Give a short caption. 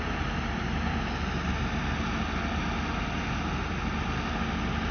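Hyundai long-reach excavator's diesel engine running steadily while the machine sits sunk in deep mud.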